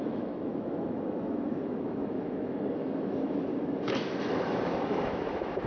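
Steady road and engine noise heard inside a moving car, broken by a single sharp click about three and a half seconds in. Toward the end, wind buffets the microphone in irregular thumps and crackles.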